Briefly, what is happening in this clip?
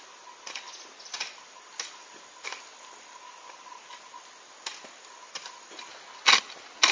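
Repeated chopping blows from a hand tool.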